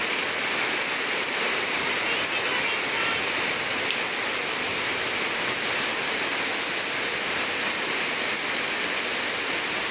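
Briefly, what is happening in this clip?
Heavy rain pouring steadily in strong wind, a dense, even hiss.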